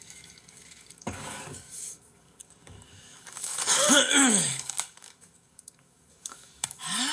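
A man yawning loudly about three and a half seconds in, a breathy yawn with his voice sliding up and then down. A sharp knock comes about a second in, and near the end another drawn-out vocal sound rises, holds and falls away.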